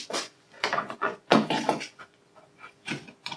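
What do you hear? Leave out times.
A string of short, irregular clicks, knocks and rustles from small parts being handled by hand, faint.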